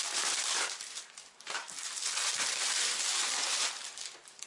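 Clear plastic garment packaging crinkling and rustling as it is handled, with a brief lull about one and a half seconds in.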